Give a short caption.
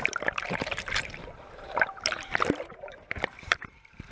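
Pool water splashing and sloshing against a camera as it dips in and out of the surface, turning to muffled gurgling while the camera is underwater.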